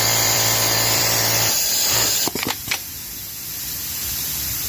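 Siruba industrial bottom-hem sewing machine running at speed with a steady hum, then stopping about one and a half seconds in. A few sharp clicks follow shortly after, then only a faint steady hiss.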